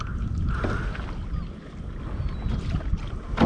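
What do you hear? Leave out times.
Small waves slapping and lapping against a sea kayak's hull, with a few sharp slaps and wind on the microphone. Seabirds call now and then over the water.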